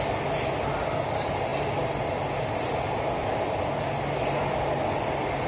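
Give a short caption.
Chennai Metro electric train running, heard inside the passenger car: a steady, even noise of the train rolling along the rails.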